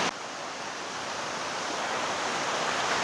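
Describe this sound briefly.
Steady rushing of water cascading over tiered limestone terraces of a waterfall.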